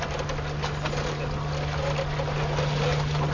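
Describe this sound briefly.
Steady low hum of a boat's motor on the river, slowly growing louder, with faint voices over it.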